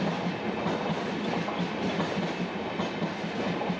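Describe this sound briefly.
LHB passenger coaches of an express train rolling past at speed, their wheels keeping up a steady, rapid clickety-clack over the track.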